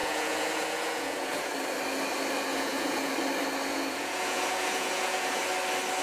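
Moulinex electric hand mixer running steadily, its beaters whipping egg whites toward stiff peaks: a loud, even motor whir.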